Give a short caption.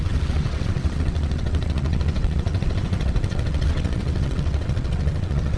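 Steady low rumble of an engine running at idle.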